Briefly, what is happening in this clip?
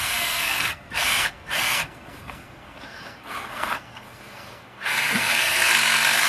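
Power drill boring a drain hole in the bottom of a 68RFE automatic transmission's pan. It runs in a few short bursts.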